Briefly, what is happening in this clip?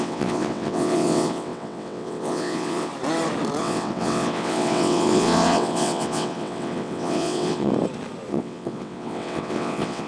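Two-stroke gas engine of a Losi MTXL 1/5-scale RC monster truck, an OBR G340 SS, revving up and down in repeated throttle bursts as the truck is driven hard, its pitch rising and falling many times.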